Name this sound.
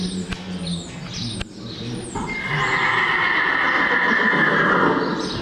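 horse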